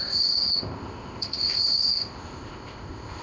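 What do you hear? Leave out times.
Black field cricket (먹귀뚜라미) singing, recorded at 23 °C.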